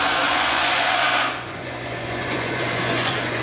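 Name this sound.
power tool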